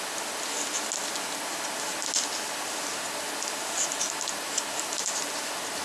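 Knitting needles clicking faintly and irregularly as knit stitches are worked, with a sharper click about two seconds in and a cluster of small ticks in the second half.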